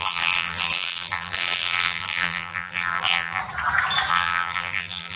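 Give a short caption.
Baby long-tailed macaque crying in short, high-pitched squeaks repeated again and again.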